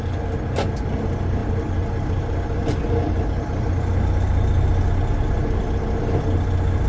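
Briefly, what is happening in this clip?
Car driving on city streets.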